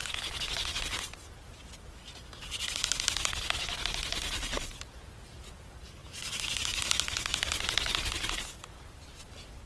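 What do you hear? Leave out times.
Hand-drill friction fire: a mullein-stalk spindle spun between the palms grinding in the notch of a wooden hearth board, a dry, gritty scraping with fine rapid ticks.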